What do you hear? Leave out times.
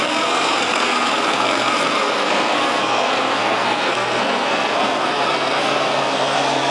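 Tracked armoured personnel carrier of the M113 type driving on concrete: its diesel engine runs steadily under the clatter of the tracks.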